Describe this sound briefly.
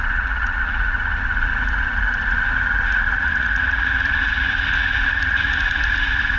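Motorcycle riding on a wet road, heard from a camera on the bike: the engine runs with a high steady whine over rushing wind and tyre noise.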